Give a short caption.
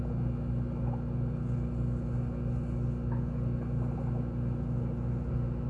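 Steady low hum with a faint regular pulse and no sudden sounds.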